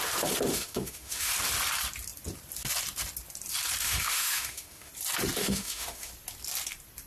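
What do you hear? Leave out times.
A plastic-gloved hand scooping chilli-coated radish cubes out of a pan and into a plastic container: crinkling of the glove and the cubes shifting and dropping.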